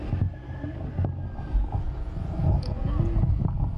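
A loud, uneven low rumble with indistinct voices over it.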